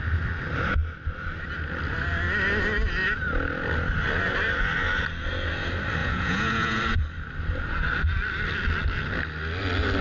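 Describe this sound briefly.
Kawasaki motocross bike engine running hard under throttle while racing, with a few brief drops where the throttle is shut. Wind and bumps buffet the bike-mounted camera.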